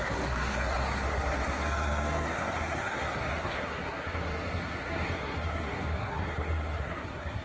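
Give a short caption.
Diesel express coach buses running past at close range and pulling away, a steady low engine drone over street traffic.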